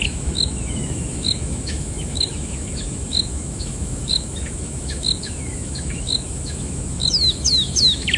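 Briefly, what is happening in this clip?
Bush ambience at dusk.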